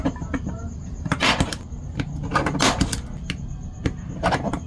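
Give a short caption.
Small repair tools clicking and tapping against a phone.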